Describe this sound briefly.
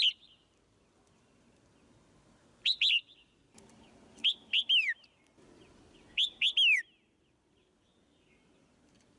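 Female red-whiskered bulbul giving sharp 'jiek' calls.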